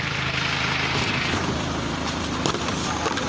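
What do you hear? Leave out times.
Wooden boards and stall frames being pulled apart and tossed aside.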